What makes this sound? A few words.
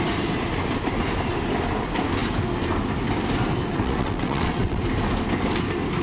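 freight train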